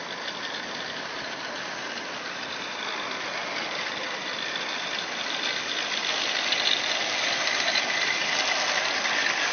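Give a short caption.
0 gauge model train, a North Eastern Railway class O 0-4-4 tank locomotive hauling three coaches, running on garden track with its wheels rattling on the rails.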